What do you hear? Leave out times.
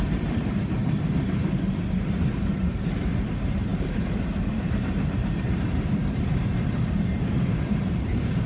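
Freight train cars rolling past over a grade crossing: a steady rumble of steel wheels on the rails.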